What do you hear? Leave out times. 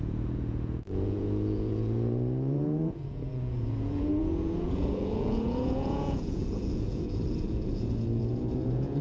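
Ferrari F430 Scuderia's V8 revved in a concrete underpass, echoing.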